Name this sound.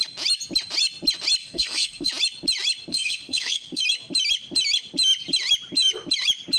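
rail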